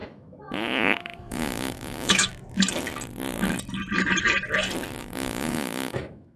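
A long run of loud fart noises, rising and falling in pitch, which starts about half a second in and cuts off shortly before the end.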